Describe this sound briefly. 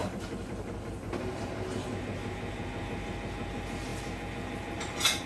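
Samsung front-loading washing machine running a cycle, with a steady hum and the drum turning with scattered clinks and knocks.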